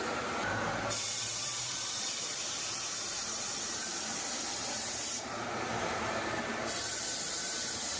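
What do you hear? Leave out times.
Metal-cutting noise from a CNC vertical turning lathe turning a cast-iron brake disc: the tool scrapes and hisses steadily against the spinning disc.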